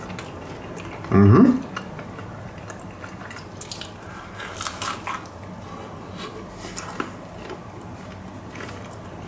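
A person chewing a mouthful of pizza, with small crunches and smacks now and then. About one and a half seconds in comes a short hummed "mm", the loudest sound.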